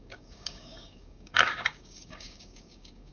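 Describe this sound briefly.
Laser-cut wooden kit parts being handled and pressed together by hand: scattered small clicks and taps of wood on wood, with a few brief rubbing and rustling sounds in between.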